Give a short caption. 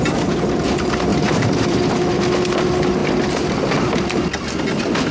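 Shovels scraping and crunching into heaps of coal, a dense run of irregular clinks and scrapes over a low steady rumble.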